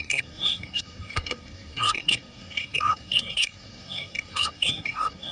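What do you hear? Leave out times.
Female common quail calling.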